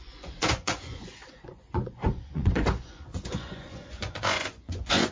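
Scattered light knocks, clicks and rustles from someone moving about a yacht's wood-panelled cabin and handling the camera and fittings, with a sharp click at the start.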